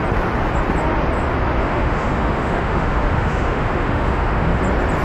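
Steady outdoor hiss with faint footsteps on a packed-snow path.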